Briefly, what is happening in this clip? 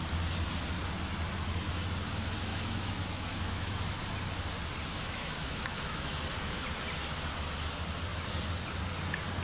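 2015 Ford Mondeo idling steadily, a constant low hum.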